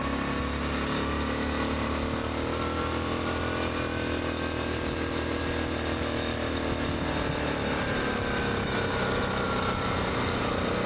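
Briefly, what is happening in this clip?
ATV engine running while riding along a gravel road.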